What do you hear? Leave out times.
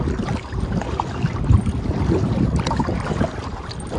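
Kayak paddling on calm water.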